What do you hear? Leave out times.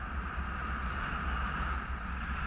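Wind rushing over the microphone of a camera carried by a paraglider in flight.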